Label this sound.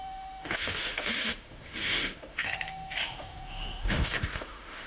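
doorbell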